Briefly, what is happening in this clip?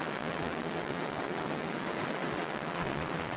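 Ocean surf washing in steadily, an even rushing noise with no breaks.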